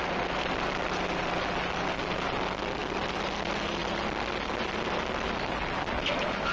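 Onboard sound of a racing kart at speed: its small engine, about 9.6 horsepower, runs steadily under a heavy rush of wind noise on the kart-mounted camera's microphone.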